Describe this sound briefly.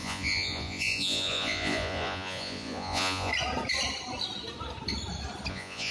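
Badminton rackets striking the shuttlecock during a fast doubles rally: sharp cracks at irregular gaps.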